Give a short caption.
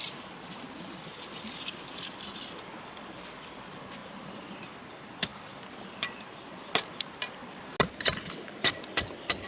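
Curved machete cutting and trimming bamboo strips.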